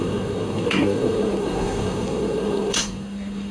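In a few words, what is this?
electric motor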